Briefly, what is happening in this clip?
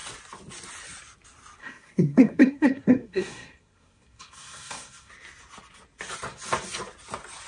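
A woman's faint voice: a breathy murmur and a short run of quick, soft laughing pulses, with the rustle of stiff book pages being handled and turned.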